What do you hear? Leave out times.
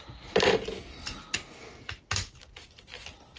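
Plastic parts of a Transformers Warpath action figure clicking and snapping as they are folded and pressed into place during transformation to tank mode. There are several sharp clicks.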